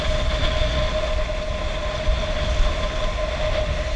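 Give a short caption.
Wind buffeting an action camera's microphone while kitesurfing through surf, with water rushing and splashing beneath it. A steady high-pitched whine runs underneath all the way through.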